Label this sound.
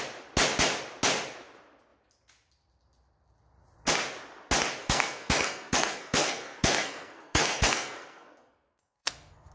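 gunfire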